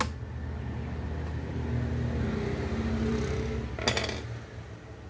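Hands handling a laptop motherboard in its plastic base: a sharp click just after the start and a brief clatter of clicks about three and a half seconds in. Under it a steady low hum, louder in the middle.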